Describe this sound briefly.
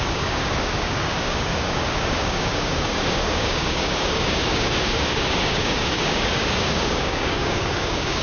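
Waterfall.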